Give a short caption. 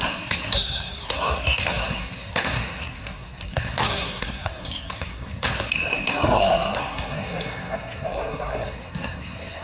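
Badminton rally: sharp cracks of rackets striking the shuttlecock at irregular intervals, mixed with short high squeaks of sports shoes on a wooden sports-hall floor.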